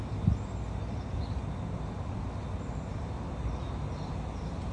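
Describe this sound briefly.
Outdoor background: a steady low rumble.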